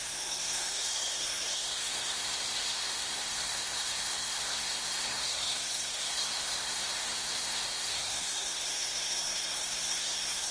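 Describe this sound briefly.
Corded electric drill running continuously as it bores a taphole into a maple trunk for sap tapping, a steady whine whose pitch slowly wavers up and down.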